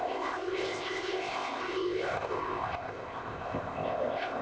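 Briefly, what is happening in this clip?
Drift cars' engines revving hard on track, the pitch sweeping up and down over and over as the throttle is worked through the drift, over a haze of tyre noise.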